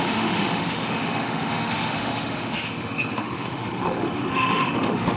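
Construction machinery running steadily during a roof-slab concrete pour, where a bucket hoist lifts concrete up to the slab. A brief high-pitched sound about four and a half seconds in.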